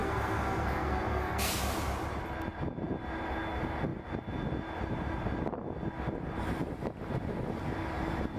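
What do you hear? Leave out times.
EMD diesel locomotive engines running in a rail yard.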